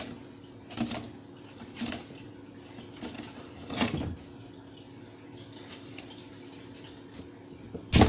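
A cat pawing at a cardboard box through a slit: a few short scratchy scrapes of paw on cardboard, then a loud clatter of the box about a second before the end.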